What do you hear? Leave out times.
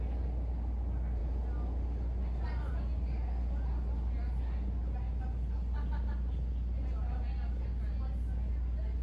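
CTA Red Line subway train running through the tunnel between stations.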